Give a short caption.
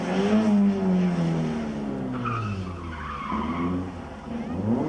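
Rally cars, among them a Ford Escort RS Cosworth, passing at speed one after another, with engines revving up and dropping back again and again through gear changes and tyre noise on the tarmac.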